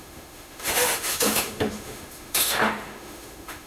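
A kitchen knife cutting into a young coconut's husk: three short bursts of scraping and knocking, about a second apart, as a piece of the top is cut away.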